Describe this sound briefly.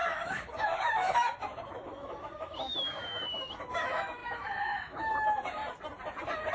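Gamefowl roosters crowing again and again, the calls overlapping, with clucking among them.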